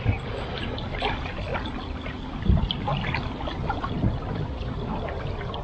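Water trickling and dripping with many small scattered splashes around a small inflatable boat, over a low rumble, with one dull knock about two and a half seconds in.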